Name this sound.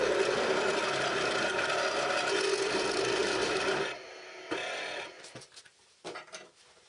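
drill press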